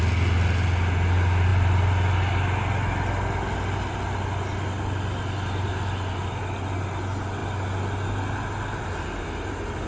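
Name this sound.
engine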